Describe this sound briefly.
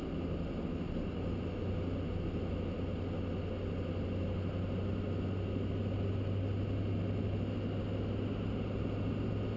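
Car driving along a snow-covered road: steady engine hum with tyre and road noise.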